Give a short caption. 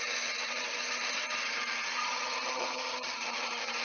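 A swing-blade portable sawmill's engine running steadily while its circular blade saws along a log. The sawing gets louder for several long stretches, and the engine note dips slightly a few times as the blade takes the load.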